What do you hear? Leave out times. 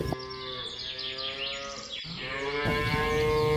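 Cows mooing.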